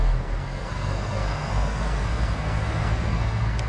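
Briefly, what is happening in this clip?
Wind buffeting the microphone of a camera riding on a moving bicycle: a rough, unsteady rumble under a wide hiss.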